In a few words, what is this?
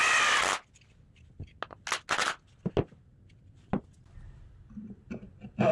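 cordless drill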